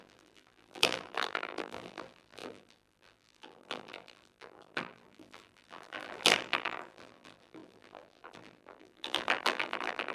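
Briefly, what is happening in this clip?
Table football play: sharp clacks and thuds of the ball struck by the plastic men and of the rods knocking against the table, coming in irregular flurries with rattling in between.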